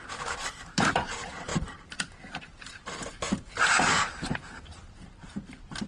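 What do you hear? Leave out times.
Irregular clicks, scrapes and rubbing as gloved hands work a rubber intake hose and its metal clamp onto the intake pipe of a diesel engine, with a few louder flurries of scraping.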